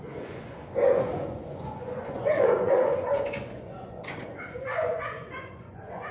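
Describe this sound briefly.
A dog giving a steady run of short yips, whines and barks, one call after another.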